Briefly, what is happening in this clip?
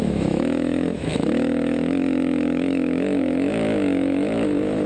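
KTM 350 XC-F dirt bike's four-stroke single-cylinder engine under hard riding, its pitch rising and falling over and over as the rider works the throttle and shifts.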